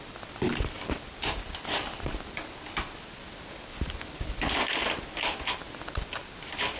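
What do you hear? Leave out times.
Brown paper bag crinkling and rustling in irregular bursts as a kitten pushes its head into it and paws at it.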